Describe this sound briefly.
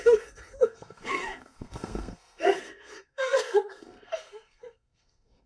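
A woman gasping and crying out in short, irregular breathy bursts with pitch that slides up and down, sounding distressed.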